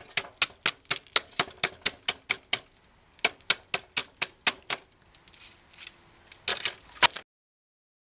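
Claw hammer knocking out the thin wooden slivers left between circular-saw kerfs in a board to clear a dado: rapid sharp blows about four a second, a short pause about two and a half seconds in, another run, then a few scattered knocks and two louder strikes. The sound cuts off abruptly about seven and a half seconds in.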